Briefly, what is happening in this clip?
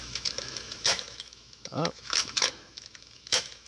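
Hydro Strike Nebula Pro gel bead blaster firing at targets: about half a dozen sharp snaps, unevenly spaced.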